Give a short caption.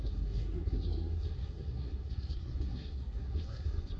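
A bird's short, harsh calls.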